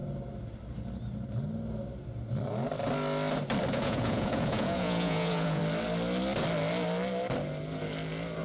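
Ford Mustang drag car with a manual gearbox revving up and down at the starting line, then launching hard about two seconds in. The engine note climbs under full throttle and breaks off briefly at each gear change as the car pulls away down the track.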